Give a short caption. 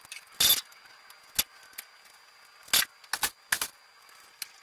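Scattered metallic clicks and clanks of someone working around a car on a two-post lift.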